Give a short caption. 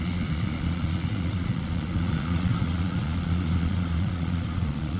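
Heavy sea surf breaking and washing over rocks: a steady, deep rush of noise.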